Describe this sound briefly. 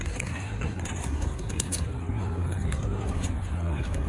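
Fox squirrel gnawing at the shell of a whole walnut.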